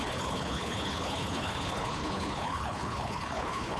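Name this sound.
siren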